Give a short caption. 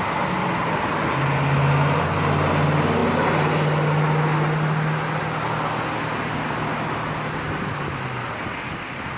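Chevrolet Camaro ZL1's supercharged 6.2 L V8 accelerating along the road, its note rising in pitch through a couple of gear changes.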